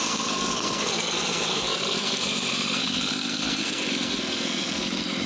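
Small 49cc two-stroke mini dirt bike engine running steadily as the bike pulls away and rides off.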